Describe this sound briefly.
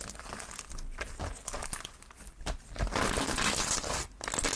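Cocomo Slime's 'Big Milk Mini Melts' slime being squished and pressed by hand, giving a dense run of crackling, popping clicks.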